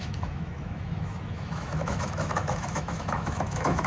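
Steady low room rumble, joined from about halfway by a scatter of light clicks and taps.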